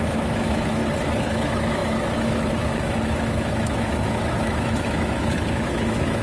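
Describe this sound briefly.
Diesel railway engine idling steadily.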